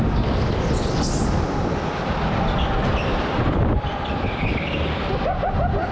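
Indoor rental go-kart driving at speed, heard from the onboard camera: a steady rumble of tyres and chassis with wind buffeting the microphone, and a faint wavering squeal near the end.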